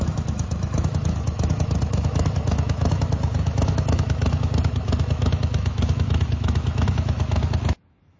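Turbocharged Mudbuddy HDR 5000 EFI mud motor running loud and steady with a fast even firing pulse, cutting off suddenly about seven and a half seconds in.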